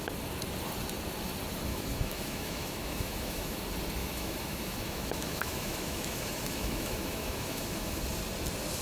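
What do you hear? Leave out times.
Steady hiss of black walnut sap boiling hard in a steel pan on a wood-fired barrel evaporator, with a few sharp pops from the fire.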